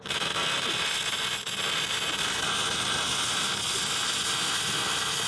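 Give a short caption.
MIG welder arc crackling.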